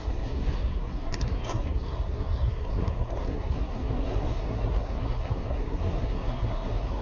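Steady wind rumble on the microphone during a bicycle ride, heaviest in the low end, mixed with road noise. A few sharp clicks come about one and a half seconds in.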